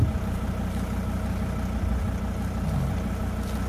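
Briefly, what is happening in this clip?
A vehicle engine idling steadily.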